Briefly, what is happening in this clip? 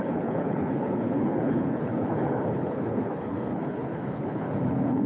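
Aircraft engine noise overhead.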